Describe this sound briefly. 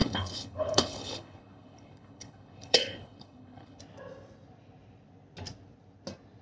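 A steel spoon scraping and clinking against a steel pot and a glass jar as amla (Indian gooseberries) in syrup are scooped and tipped from pot to jar, in short scattered clinks and scrapes.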